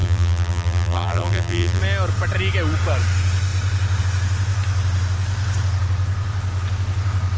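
A diesel locomotive engine idling: a loud, steady low rumble with a fast, even pulse.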